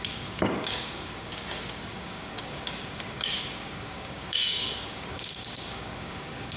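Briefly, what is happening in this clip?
Click-type torque wrench ratcheting in short bursts of clicks, with a few sharper clicks among them, as the cross-bolt nuts of a bulls-eye sight flow indicator are tightened in stages to 5 foot-pounds to load the sight glass evenly.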